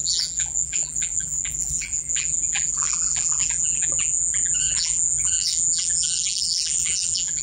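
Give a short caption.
A steady, high-pitched insect buzz like crickets.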